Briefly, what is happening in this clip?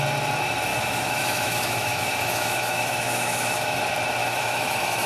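Motor-driven bakery dough roller running with a steady mechanical hum.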